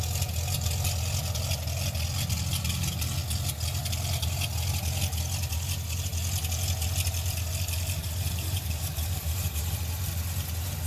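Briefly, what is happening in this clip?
Corvette ZR1's supercharged 6.2-litre LS9 V8, modified with a Davenport Stage 5 upgrade and headers, idling steadily with a low, even note through its quad-tip exhaust.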